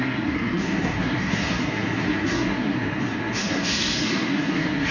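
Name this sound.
factory machinery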